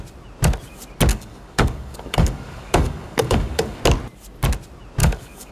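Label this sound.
footsteps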